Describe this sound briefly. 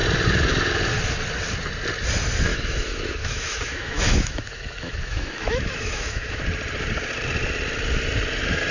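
Yamaha Ténéré 700's parallel-twin engine running as the bike is ridden along a dirt track, the engine note rising and falling with the throttle.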